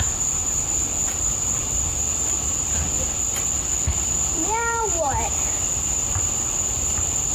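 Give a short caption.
Crickets chirping in a steady, high-pitched chorus, with a few short snatches of voices over it.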